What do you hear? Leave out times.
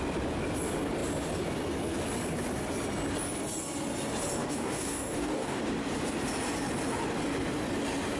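Freight train of autorack cars rolling past close by: a steady loud rumble and rattle of wheels on rail with rhythmic clickety-clack over the joints.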